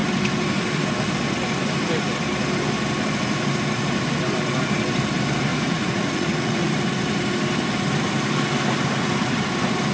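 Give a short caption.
Propane forklift engine idling steadily.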